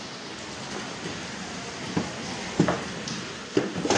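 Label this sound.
air conditioner unit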